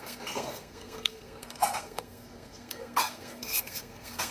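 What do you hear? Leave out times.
Metal spoon clinking and scraping against a small stainless steel bowl, with slurping and chewing of soup and meat between the clinks.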